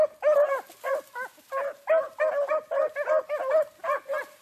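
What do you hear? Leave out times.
A pack of beagles baying on a rabbit's track: a rapid, nearly continuous run of overlapping barks and bawls.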